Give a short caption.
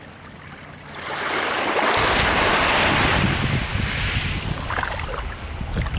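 Sea wave surging.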